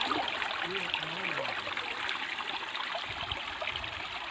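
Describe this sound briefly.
Shallow stream water running and trickling over rocks, a steady rushing hiss.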